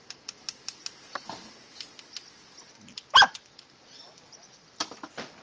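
A dog gives one short, sharp bark about three seconds in, the loudest sound, while it noses at a crab in the sand. Around it, a string of short faint clicks and snuffles.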